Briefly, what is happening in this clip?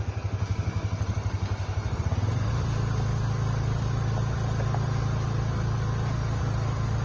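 Polaris Ranger 570 EFI side-by-side's engine running with a steady low drone, under the loud rush of a fast stream over rocks.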